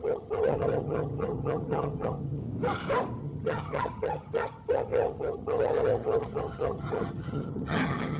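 A man's voice making a rapid run of short, dog-like yelping cries, about two to three a second, which stop about seven and a half seconds in. It is the ogre straining to change his rough voice.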